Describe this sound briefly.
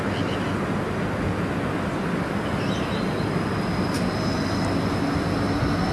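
A large tracked demolition excavator's diesel engine and hydraulics running steadily, a low rumble.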